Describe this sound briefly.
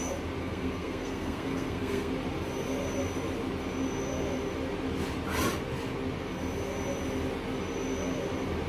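Chevalier 2040 VMC-L CNC vertical machining center running with a steady hum and a high thin whine that comes and goes.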